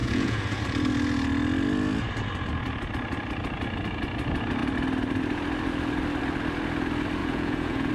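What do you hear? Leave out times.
Trail motorcycle's engine running on the move, its pitch shifting with throttle and gear changes.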